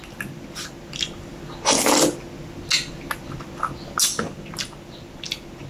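Close-up eating sounds: a plastic spoon scraping and clicking inside a paper McFlurry cup while ice cream is scooped, with mouth and chewing sounds. The loudest is a short scrape about two seconds in.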